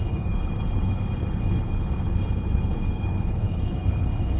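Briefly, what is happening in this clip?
Cab interior of a loaded semi truck rolling down a steep snowy grade in eighth gear, held back by its engine with the service brakes released: a steady low engine and road rumble with a faint, thin high-pitched whine over it.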